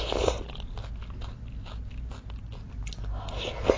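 Close-miked chewing of a spoonful of rice topped with tender chicken from a spicy braised chicken stew, heard as many small wet mouth clicks and smacks. There is a brief noisy patch as the spoonful goes in and another shortly before the end.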